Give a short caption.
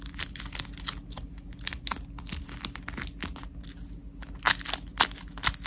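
Handmade fidget toy being squeezed and handled.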